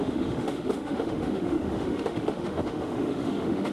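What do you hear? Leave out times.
Steam-hauled train running at speed, heard from an open carriage window behind BR 9F 2-10-0 steam locomotive No. 92214: a steady rumble and clatter of the carriage wheels on the rails mixed with the working locomotive's exhaust.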